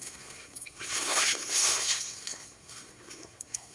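Soft rustling of tomato plant leaves and stems being pushed aside and handled while ripe cherry tomatoes are picked, swelling twice and followed by a few light clicks.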